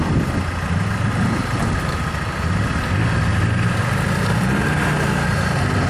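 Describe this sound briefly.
Quad bike (ATV) engine running while the machine sits bogged in deep mud.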